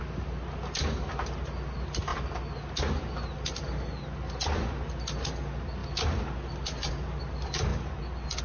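Ratchet strap buckle worked by hand, its handle clacking in a string of sharp, uneven clicks as the strap is ratcheted tight around a load. A steady low hum runs underneath.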